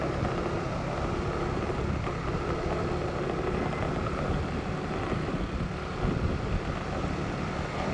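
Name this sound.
scooter engine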